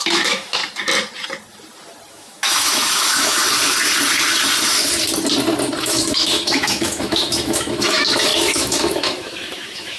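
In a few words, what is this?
water tap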